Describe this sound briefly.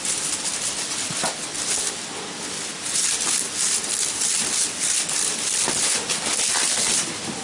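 Irregular scratchy rustling and crinkling as kittens scrabble about in a wire-mesh cage.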